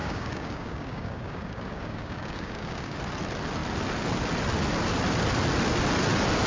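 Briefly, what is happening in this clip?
Electric RC model Stuka's motor and propeller running at power, heard from an onboard camera with heavy wind rush over the microphone.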